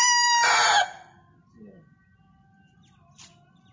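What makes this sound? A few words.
rooster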